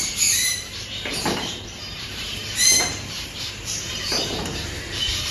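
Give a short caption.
Metal swing squeaking at its pivots as a child swings back and forth.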